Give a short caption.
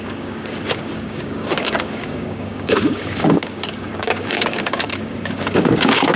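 Plastic duck decoys and blind gear being handled in a boat: an irregular string of knocks, clacks and scrapes, with rustling in between.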